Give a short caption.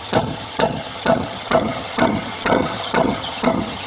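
Hammer nailing into wood.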